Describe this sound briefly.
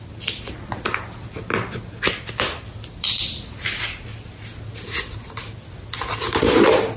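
Hands handling slime materials and containers over a glass tray: scattered light taps and clicks, with three louder rustling, crinkling bursts.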